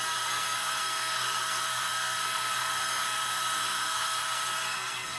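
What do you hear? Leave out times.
Electric drill running flat out, driving a small wind generator's shaft at about 1950 RPM, the top speed it can reach; a steady, unchanging high whine.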